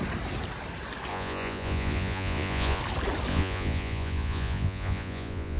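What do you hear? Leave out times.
Small waves lapping and washing over low rocks at the water's edge, with wind rumbling on the microphone.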